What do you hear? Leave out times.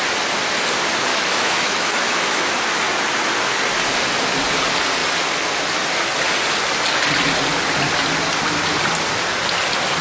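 Heavy rain and fast-flowing floodwater rushing along a flooded street, a steady loud hiss of downpour and moving water.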